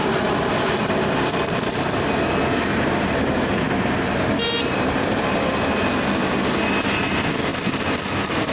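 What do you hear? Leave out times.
Heavy diesel earthmoving machinery, a Liebherr 974B hydraulic excavator working with articulated dump trucks, running steadily under load with a continuous engine drone and hum.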